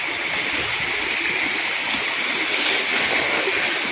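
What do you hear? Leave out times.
Night insects: a steady high-pitched drone over a soft hiss.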